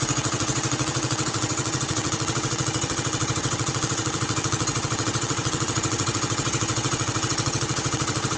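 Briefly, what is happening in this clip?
A small engine running steadily at an even speed, with a fast regular firing beat.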